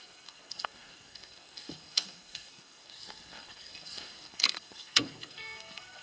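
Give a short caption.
Scattered light clicks and knocks as a hooked pike is handled and unhooked against the side of an aluminium boat.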